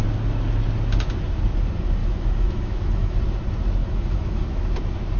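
Inside the cab of a 2001 Chevy Fleetwood Tioga Arrow Class C motorhome on the move: its 7.4-litre Chevy 454 V8 and the road noise make a steady low rumble.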